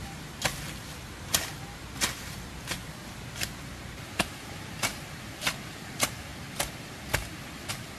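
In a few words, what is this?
knocking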